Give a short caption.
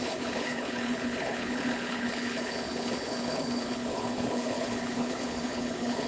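Bandsaw running and cutting, a steady motor hum under the continuous noise of the blade working through the stock.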